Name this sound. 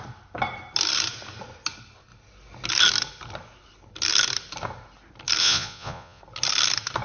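ratchet wrench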